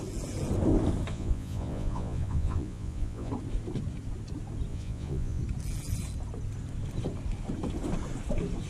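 Wind buffeting the microphone on an open boat, a steady low rumble, with water lapping at the hull and a few light knocks. A brief hiss comes about five and a half seconds in.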